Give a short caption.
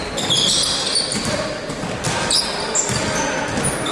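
Basketball game play on an indoor court: the ball bouncing, and basketball shoes giving many short, high squeaks on the floor.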